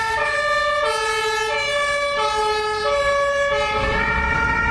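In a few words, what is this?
siren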